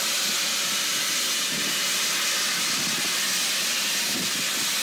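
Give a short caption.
Flying Scotsman, an LNER A3 Pacific steam locomotive, blowing off steam at platform level as it prepares to leave: a loud, steady hiss of escaping steam.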